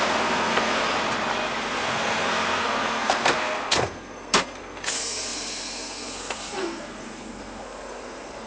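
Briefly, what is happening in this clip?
Vehicle noise.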